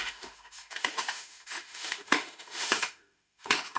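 Packaging of a Mi Smart Band 5 box being handled as its contents are lifted out: a run of short scratchy rustles and clicks, the sharpest just over two seconds in, then a single brief click near the end.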